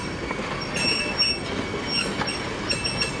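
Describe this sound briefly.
Train of steel passenger cars rolling slowly past, wheels squealing steadily on the rails with clatter and short squeaks from the running gear.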